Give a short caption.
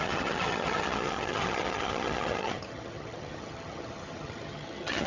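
Mountain stream water rushing over rocks in a steady hiss.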